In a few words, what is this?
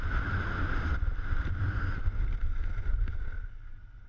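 skiing wind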